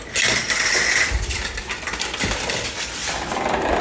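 A sliding glass door being pulled open along its track, giving an uneven rattling, scraping run that starts about a third of a second in and eases off after about three seconds.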